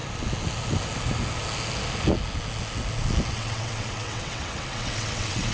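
A John Deere 7721 pull-type combine running as it harvests wheat: a steady low machine hum, with irregular wind thumps on the microphone.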